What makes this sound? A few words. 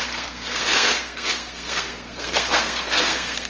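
spray paint can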